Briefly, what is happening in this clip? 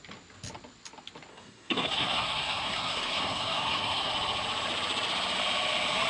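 A few sharp knocks.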